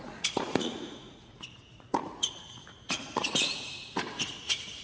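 A hard-court tennis rally: a serve and then racket strikes and ball bounces come as sharp cracks every half second to a second, with short high rubber shoe squeaks on the court surface in between.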